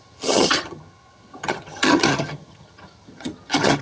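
Panasonic PV-V4524S four-head VHS VCR ejecting a cassette. The loading mechanism makes a series of clunks and rattles over a faint motor whine as the tape is pushed out of the slot.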